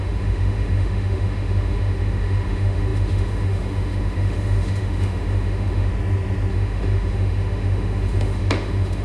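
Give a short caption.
Pot of chicken kabsa, broth and rice, simmering on a stove under a steady low rumble and hum, with a few short knocks against the pot.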